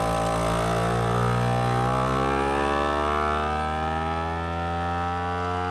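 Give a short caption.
FoodSaver GameSaver Outdoorsman vacuum sealer's pump running loud and steady as it draws the air out of a bag of fish fillets before sealing.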